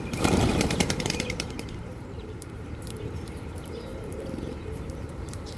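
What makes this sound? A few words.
bird wings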